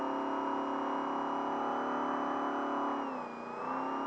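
Trophy truck race engine running hard at steady high revs on a fast dirt straight. About three seconds in, the pitch and level dip briefly, then climb back.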